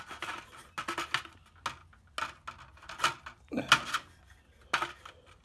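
Repeated short scraping strokes, about one a second, as a plastic RV vent cover and a scrap wood gauge block rub against each other while the cover's lip is marked to 3/4 inch. The loudest stroke, about three and a half seconds in, ends in a brief falling squeak.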